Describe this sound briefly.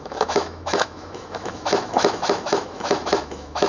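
Airsoft gunfire.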